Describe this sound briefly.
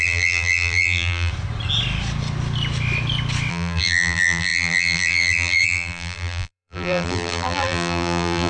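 A motor scooter runs at steady speed along a road: a constant engine drone with wind rush on the microphone.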